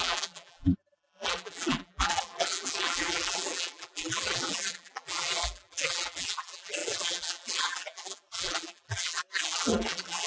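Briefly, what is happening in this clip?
Parchment paper rustling and crinkling in irregular bursts as sheets are handled and pressed into a round cake tin to line it.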